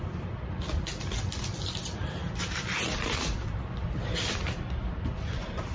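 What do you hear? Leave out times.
Rustling and scuffing of the iMac's soft white protective wrap as hands handle it and pull it back: a string of short swishes.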